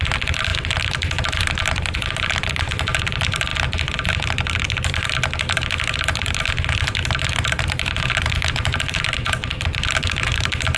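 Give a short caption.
Continuous fast typing on a Bear65 v2 Alice-layout custom mechanical keyboard with Purple Cow switches on a polycarbonate plate and GMK keycaps, its PCB cuts taped over. The keystrokes have a hollow sound.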